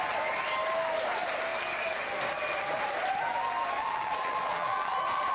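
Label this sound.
audience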